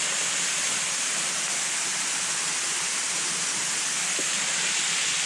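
Small waterfall falling onto rock: a steady, even rush of water.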